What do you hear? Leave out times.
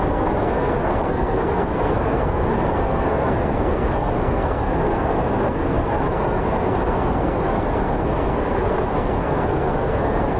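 Steady road and wind noise of a vehicle travelling at highway speed, an even, unbroken noise that holds at one level throughout.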